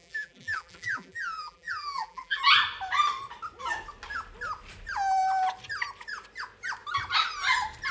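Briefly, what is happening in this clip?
Puppies whimpering and squealing.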